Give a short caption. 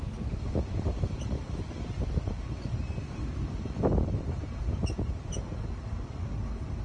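Narrow-gauge train rumbling along, heard from an open carriage.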